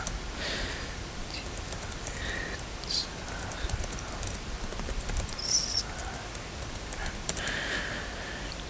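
Soft, close-miked whispered mumbling, mostly breath and hiss, with scattered light clicks and taps like keyboard typing.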